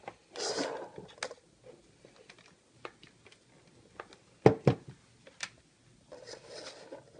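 Handling noises close to the microphone: scattered clicks and taps, a loud sharp double click about four and a half seconds in, and two short rustling bursts, one about half a second in and one near the end. No tone from the oscillator or amplifier is heard.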